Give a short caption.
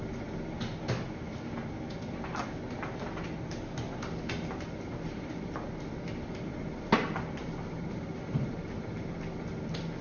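Scattered knocks and clanks of work in a traditional sangak bakery over a steady hum, a handful of them sharper and louder than the rest.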